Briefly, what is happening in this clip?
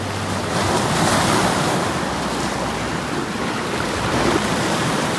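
Ocean surf breaking and washing against a rocky shore.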